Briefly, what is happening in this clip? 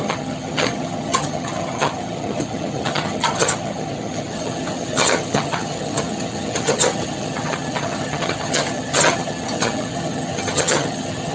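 A machine's steady electric hum, with scattered sharp clicks and knocks of tools on a steel worktable.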